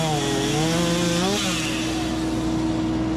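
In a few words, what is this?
chainsaw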